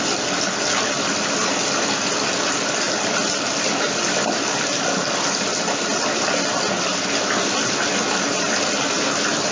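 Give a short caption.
Bathtub faucet running steadily, the stream splashing over a shoe held and turned under it by hand.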